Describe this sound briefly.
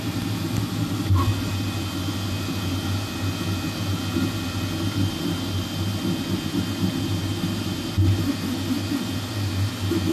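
Flsun V400 delta 3D printer running mid-print: a steady hum of its motors and cooling fans.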